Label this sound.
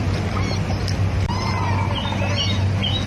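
bird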